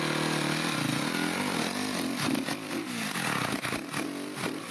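Dirt bike engine revving hard under load on a climb, held at high revs at first, then rising and falling in quick blips of the throttle.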